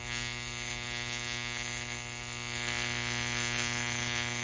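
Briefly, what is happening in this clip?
Electrical arc at the tip of a nail electrode in water.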